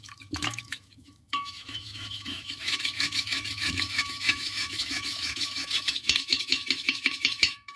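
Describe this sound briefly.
Pumice stone scrubbing the inside of a porcelain toilet bowl in rapid back-and-forth gritty strokes.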